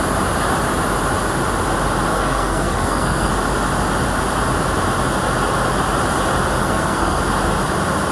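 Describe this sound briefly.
Mountain stream flowing over a small cascade and rocky shallows: a steady, even rush of water.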